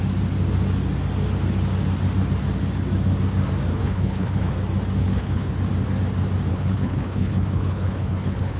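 A tour boat under way: its engine running with a steady low drone, under an even rushing noise of wind and churning wake water.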